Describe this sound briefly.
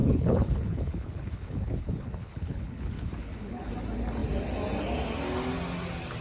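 Outdoor street noise.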